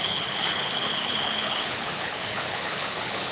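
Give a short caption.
Electric commuter train pulling away on the curve: a steady rush of running and wheel-on-rail noise.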